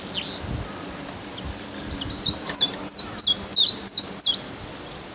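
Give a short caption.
Songbirds singing in several phrases, each a quick run of high, sharply falling notes, with pauses between. A low, fluctuating rumble sits under the first phrase.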